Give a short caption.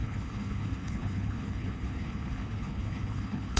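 Metal spoon stirring spinach in a stainless steel pot, clinking against the pot.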